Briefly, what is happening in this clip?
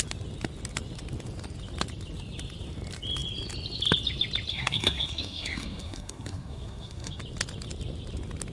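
Wood campfire crackling with scattered sharp pops, under a low steady rumble.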